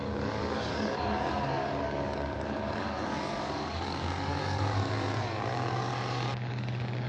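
An engine revving up and down over a dense, rough roar, its pitch dipping and rising. The sound changes abruptly about three-quarters of the way through.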